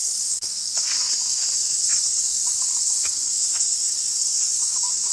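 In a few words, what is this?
pouring water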